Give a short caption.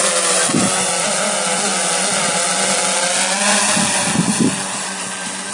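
DJI Mavic 2 Zoom quadcopter's propellers buzzing as it hovers and climbs, the pitch shifting a little as it manoeuvres.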